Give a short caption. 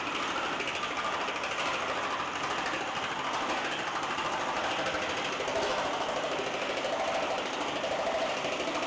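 Homemade power hammer running, its dies rapidly hammering a sheet of 20-gauge steel to shape it as the sheet is moved through by hand: a loud, continuous clatter.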